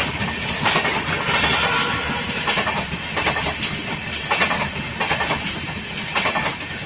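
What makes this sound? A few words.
train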